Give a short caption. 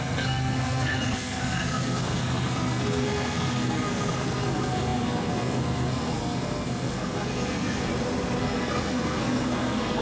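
CSX freight train approaching and passing.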